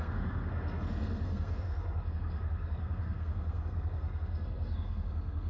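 Diesel freight locomotive rumbling as it approaches slowly, a steady low rumble.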